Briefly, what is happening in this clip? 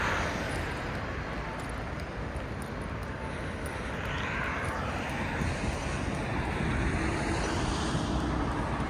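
City street ambience: a steady hum of traffic.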